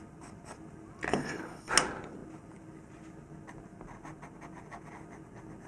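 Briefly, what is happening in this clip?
Faber-Castell pastel pencil working short strokes on PastelMat paper.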